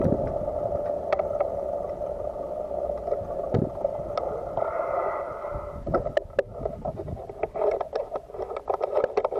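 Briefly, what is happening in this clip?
Bicycle rolling fast over the wooden plank deck of a trestle: a loud, steady rumble and rattle of tyres and frame over the boards.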